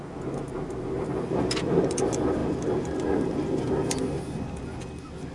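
A few light metal clicks of small screws, lock nuts and hand tools being handled on RC helicopter frame parts, over a low rumble that swells about a second in and fades away near the end.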